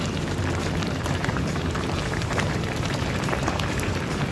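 Pot of milk-based chicken macaroni soup simmering, a steady bubbling hiss, with a few faint clicks as a ladle stirs it.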